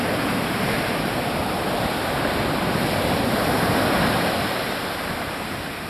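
Ocean surf breaking and washing up a sandy beach, a steady rush that swells and then eases off near the end.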